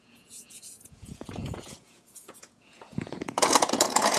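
Rummaging among small hard objects, with clattering and scraping, in a dense run of rattles in the last second and a half.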